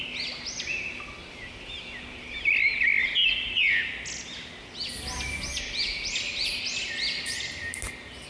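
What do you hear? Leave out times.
Small birds chirping in repeated short bursts of high calls throughout.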